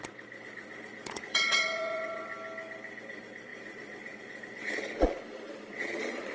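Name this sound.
car engine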